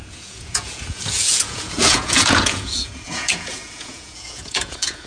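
Sheet-metal furnace door panel being handled: scattered knocks, scraping and a few sharp clicks, dying away near the end.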